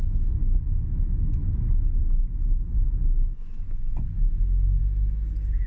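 Road noise inside a moving car's cabin: a steady low rumble of tyres and engine, with a steadier engine hum coming in about four and a half seconds in.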